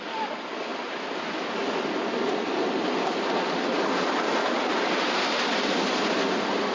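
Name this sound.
ocean surf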